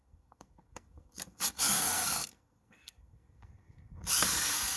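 Cordless drill-driver undoing the screws of an air filter housing lid: two short runs of the motor, about two seconds in and again near the end, with light clicks and taps between.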